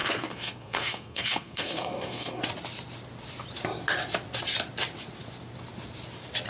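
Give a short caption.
A tarot deck being shuffled by hand, overhand, the cards flicking and slapping against each other in quick irregular runs with brief pauses between.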